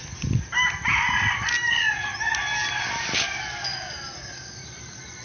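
A rooster crowing once, one long crow starting about a second in and lasting about three seconds, its pitch slowly falling toward the end. Two dull thumps come just before it.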